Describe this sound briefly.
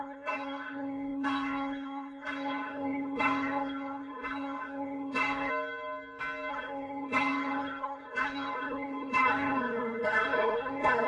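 Two swinging church bells ringing.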